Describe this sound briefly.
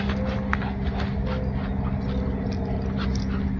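Belgian Malinois whining softly a few times in short notes, over a steady low hum and light ticks.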